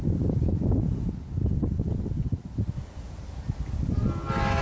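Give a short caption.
Horn of an Amtrak GE P42DC diesel locomotive sounding a series of long blasts as the train approaches, with a brief faint one between them.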